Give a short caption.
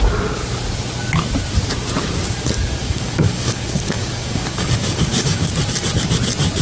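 An alcohol wipe scrubbed back and forth over the circuit board's desoldered dock-connector pads to clean them.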